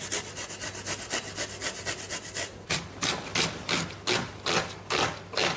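A spatula scraping against a pan as noodles with sauces are stirred and tossed. It goes in rhythmic strokes, quick and close together at first, then settling to about three strokes a second.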